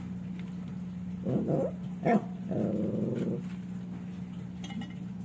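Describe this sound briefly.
A dog whining and growling in short bouts.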